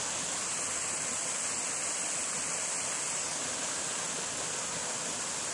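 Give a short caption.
Creek water rushing and splashing over boulders and small cascades: a steady, unbroken rush.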